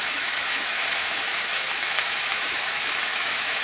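Jackfruit seed and bitter gourd thoran with grated coconut sizzling steadily in a metal kadai, drying out over the heat.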